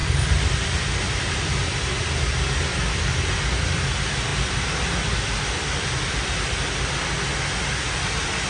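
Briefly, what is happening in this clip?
Steady background noise: an even hiss with a strong low rumble underneath, no distinct events.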